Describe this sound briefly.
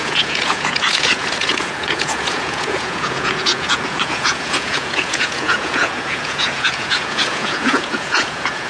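Shih Tzu puppies panting and scuffling in play, with many short, sharp clicks and knocks scattered irregularly. A faint steady high tone sits in the background.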